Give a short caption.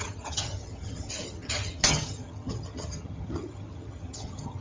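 Hands working a Ricoh 5001/5002 photocopier's fuser cleaning web unit: irregular clicks, taps and short scrapes of the sheet-metal frame and web roll.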